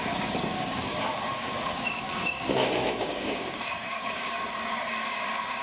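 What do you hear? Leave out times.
Peppercorn A1 Pacific steam locomotive 60163 Tornado moving slowly at close range: a steady loud hiss and mechanical running noise.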